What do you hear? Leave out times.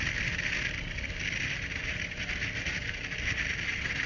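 Jet boat running at speed on a shallow river: a loud, steady rush of engine and water noise.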